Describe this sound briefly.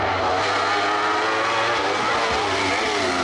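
Wolf GB08 Thunder sports-prototype race car at full throttle up a hillclimb, its engine screaming at high revs.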